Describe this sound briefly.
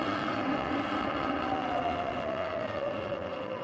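Sur-Ron electric dirt bike running at a steady speed: a high motor and drivetrain whine over tyre and wind noise.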